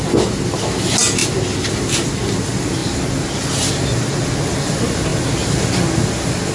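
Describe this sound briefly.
Wooden rolling pin rolled back and forth over dumpling wrappers on a stainless steel worktable, with a few light knocks. Under it runs a steady low rumble of kitchen background noise, with faint voices.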